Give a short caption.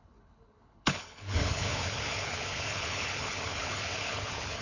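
Pressure washer spraying wooden cladding.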